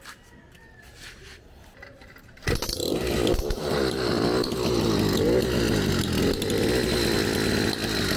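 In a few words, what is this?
moped engine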